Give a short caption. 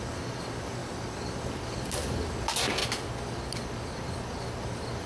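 Baseball bat swung at tossed dried soup beans, giving a handful of short, sharp clicks as beans are struck.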